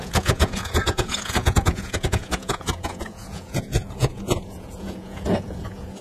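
A cleaver chopping lettuce leaves on a plastic cutting board: a rapid run of sharp knocks as the blade strikes the board, several a second, thinning to a few scattered strokes after about four seconds.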